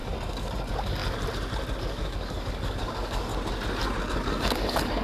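Small wooden fishing boat's engine running steadily at idle, with two sharp knocks near the end.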